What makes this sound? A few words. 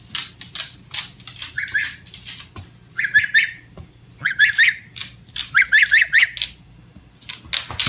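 gosling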